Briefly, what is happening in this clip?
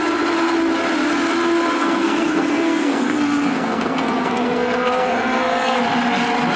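Several Legend cars' Yamaha motorcycle engines running around an oval track. Several engine notes overlap, rising and falling in pitch as the cars accelerate and back off around the laps.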